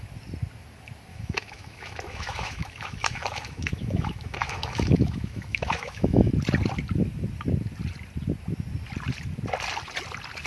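Irregular splashing and sloshing of hands and bare feet in shallow muddy water as the mud is groped through for fish, loudest about halfway through.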